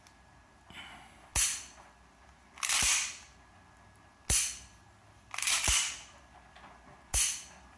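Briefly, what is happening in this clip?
Sharp metallic snaps and clicks of a 1911-style airsoft pistol being worked by hand and dry-fired, the hammer repeatedly snapping forward onto a homemade firing pin.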